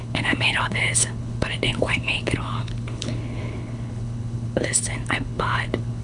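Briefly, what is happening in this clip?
A woman whispering close to the microphone, broken by many small sharp clicks and taps, over a steady low hum.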